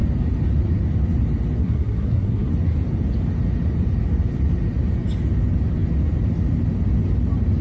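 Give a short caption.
Steady low rumble of a jet airliner's cabin on final approach, engines and airflow heard through the window seat beside the wing.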